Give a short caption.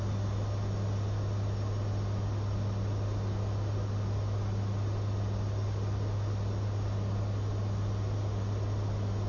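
Steady drone of a WC-130J Hercules's four turboprop engines and propellers, heard from inside the aircraft: a strong constant low hum with a fainter pulsing hum above it and a hiss of air.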